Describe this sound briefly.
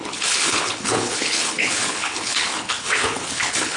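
Close-up chewing of a mouthful of pickled cabbage: wet, crunchy mouth sounds and smacks in quick, irregular bursts.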